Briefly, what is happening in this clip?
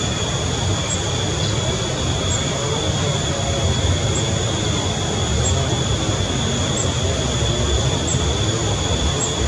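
Steady insect chorus.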